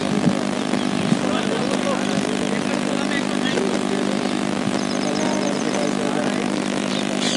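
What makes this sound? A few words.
voices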